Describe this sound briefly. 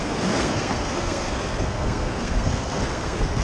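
Sea surf washing and breaking over jetty rocks, with wind buffeting the microphone.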